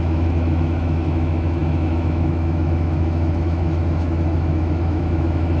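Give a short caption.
Boeing 737-700's CFM56-7B turbofan engines and airflow heard inside the cabin in flight: a steady, unchanging low drone with steady tones above it.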